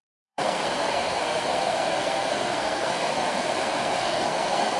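A shallow, rocky river rushing steadily over stones, starting suddenly about half a second in.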